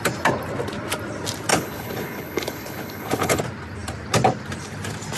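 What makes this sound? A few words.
car grille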